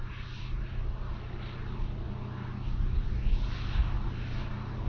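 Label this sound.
tractor engine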